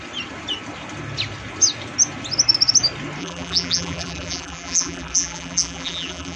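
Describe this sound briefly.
Caged male purple-throated sunbird (kolibri ninja) in mottled 'trotol' molting plumage calling: quick runs of sharp, high chirps and short twittering phrases, repeated all through. A faint steady hum lies beneath.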